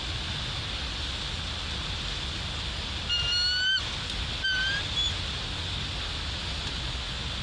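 Bald eagle calling: two high, thin notes about a second apart, each rising slightly, the first longer and louder. A steady background hiss and low rumble run underneath.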